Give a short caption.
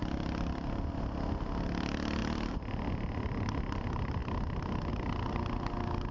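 CCM R30 supermoto's 644 cc Suzuki-based single-cylinder engine running at road speed, its pitch rising and falling several times with throttle and gear changes. Heavy wind rush on the bike-mounted microphone runs under it.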